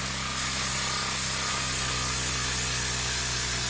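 Ryobi brushless impact driver hammering without a break as it drives a 6-inch lag screw into a wood stump. It is a loud, even rattle whose pitch eases down slightly under the growing load.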